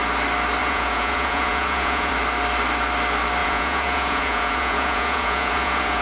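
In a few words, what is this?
CNC mill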